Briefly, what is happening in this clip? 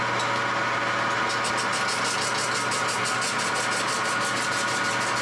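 Homemade wood lathe with a countershaft speed reduction running as a turning tool cuts a 13-inch rough log.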